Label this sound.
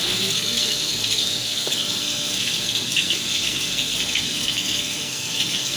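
coolant spray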